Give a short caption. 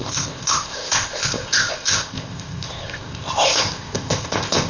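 Close-miked chewing of crisp panipuri shells: quick runs of sharp crunches, with a faint steady low hum underneath.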